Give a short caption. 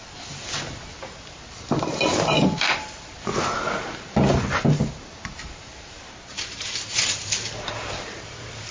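Bunches of dried flowers rustling and crackling as their brittle stems are handled on a wooden table, with a few light knocks and clicks.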